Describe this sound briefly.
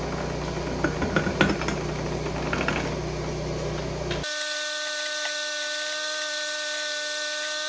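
Light clicks and taps of metal parts being handled and cleaned.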